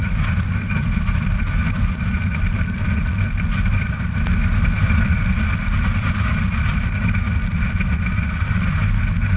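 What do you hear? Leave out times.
Tractor-trailer under way, heard from a camera on the trailer's side bumper right beside its wheels: a steady rumble of tyres and running gear on the road with a steady whine over it.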